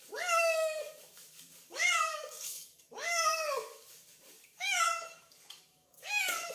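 Black-and-white tuxedo cat meowing over and over, about five long meows spaced roughly a second and a half apart, each rising then sagging at the end. These are distress calls from a cat being held down and bathed.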